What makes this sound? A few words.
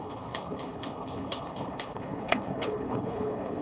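timer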